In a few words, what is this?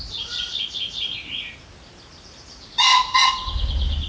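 pheasant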